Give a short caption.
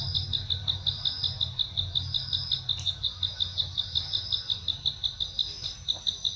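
A loud insect chorus: a fast, even pulsing trill with a steady high whine running above it.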